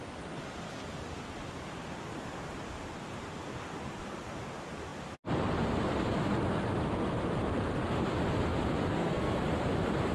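Mountain creek water rushing over rocks, a steady noise. After a short break about five and a half seconds in, louder whitewater rapids.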